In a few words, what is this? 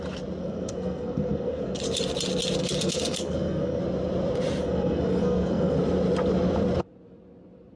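gunshot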